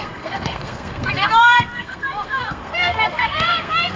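High-pitched shouts and calls from women's voices on and around a football pitch. Several voices overlap with no clear words; the loudest call comes near the middle, and a cluster of shorter calls follows toward the end.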